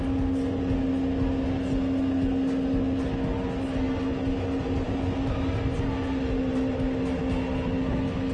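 Mini jet boat's 1053cc Yamaha four-stroke engine and jet drive running hard at a steady pitch, with water rushing under the hull.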